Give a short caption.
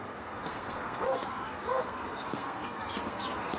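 A dog barking in pairs of short barks, several times, over a steady outdoor background hiss.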